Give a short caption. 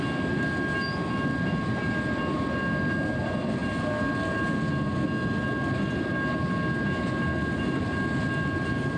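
Amtrak passenger cars and RoadRailer trailers rolling past close by: a loud, steady rumble and clatter of steel wheels on rail.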